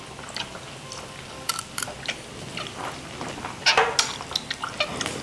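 Chewing of grilled whole beef large intestine (daechang), with short clicks and clinks of spoons and tableware.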